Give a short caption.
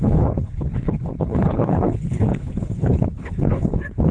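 Strong gusty wind buffeting the microphone: a loud, steady low rumble that surges and falls irregularly.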